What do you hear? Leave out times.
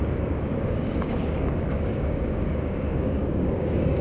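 Steady low rumbling wind noise on an action camera's microphone, with a faint hum that comes and goes.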